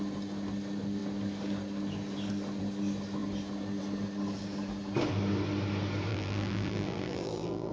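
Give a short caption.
Bush front-loading washing machine running a wash cycle, its drum motor giving a steady hum as the laundry tumbles in the water.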